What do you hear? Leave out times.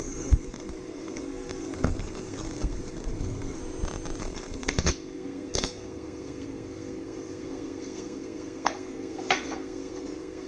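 High-voltage electric arc buzzing and crackling loudly between two screw electrodes, with a thin high whine.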